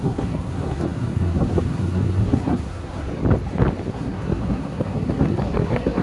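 Engine and road noise of an open convertible classic car on the move, a steady low rumble, with wind gusting across the microphone in uneven spikes.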